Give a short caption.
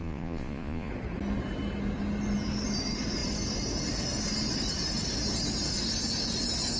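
Railway wheels squealing on the rails.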